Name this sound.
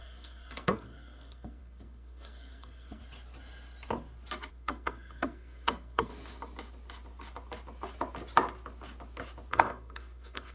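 hand tools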